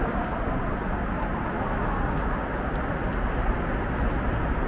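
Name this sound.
road traffic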